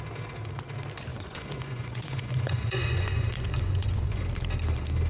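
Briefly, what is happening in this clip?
Installation soundtrack: a low droning hum sprinkled with short clicks and crackles.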